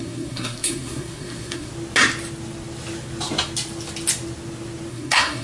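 Small makeup containers and tools being handled and set down on a hard surface: a few sharp clicks and taps, the loudest about one and a half seconds in, over a steady low hum.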